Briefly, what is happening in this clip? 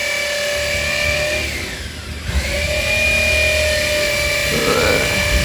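A steady mechanical whine over a low rumble, like a small motor running.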